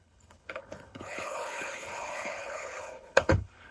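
Scoring tool drawn along the groove of a paper scoring board through a sheet of designer paper: a faint steady scrape lasting about two seconds, then a couple of sharp clicks near the end as the tool knocks against the board.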